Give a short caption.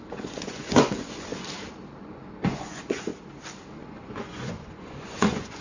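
Hands handling a burlap tote bag inside a cardboard box: coarse fabric rustling and the bag and box being shifted.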